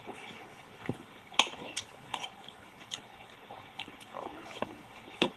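A person eating close to the microphone: wet chewing and lip smacks, with scattered sharp clicks and taps.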